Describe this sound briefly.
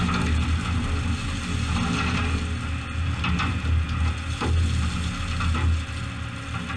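Massey Ferguson 2850E tractor's diesel engine running steadily while its front-end loader bucket tips crushed stone (Item 4 gravel) into a dump trailer. The stone pours and clatters onto the trailer bed in several rattling spills over the engine drone.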